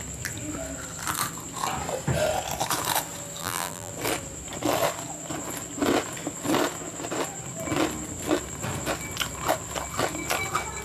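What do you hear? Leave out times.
Close-miked crunching and chewing of Kurkure corn snack sticks, many sharp crunches one after another, with fingers picking pieces out of a glass bowl.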